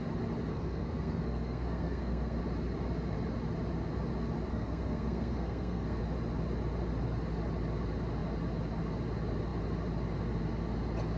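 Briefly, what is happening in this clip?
Cabin noise of an Airbus A320-216 climbing after takeoff, heard from a window seat over the wing. Its CFM56-5B turbofan engines and the rushing airflow make a loud, steady drone with a low hum and a few held tones.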